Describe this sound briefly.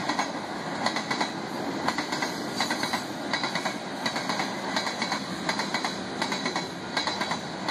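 Loaded covered hopper cars of a frac sand freight train rolling past. The steady rumble of the wheels is broken by regular clusters of clickety-clack as each set of wheels crosses the rail joints.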